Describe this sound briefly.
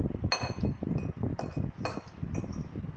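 Metal forks clinking and scraping against ceramic bowls while eating noodles: about eight sharp, ringing clinks at irregular intervals over low shuffling noise.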